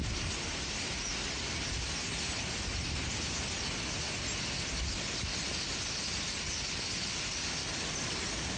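A huge flock of common starlings chattering en masse, heard as a steady high hiss of countless overlapping calls. A short buffet of wind on the microphone at the very start.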